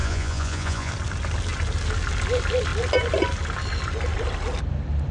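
Hot oil sizzling in a frying pan as a steak is lifted out with metal tongs, with two sharp metal clacks a little past the middle. Near the end the sizzle cuts off abruptly to a duller, quieter background.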